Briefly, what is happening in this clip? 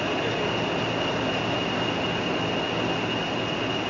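English Electric Class 40 diesel locomotive No. 345 idling, a steady high turbocharger whistle over the deep, even rumble of its diesel engine.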